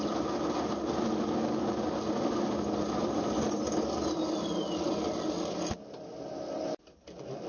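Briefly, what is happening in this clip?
Mini lathe's spindle motor and a carbide parting tool cutting into a hex bar.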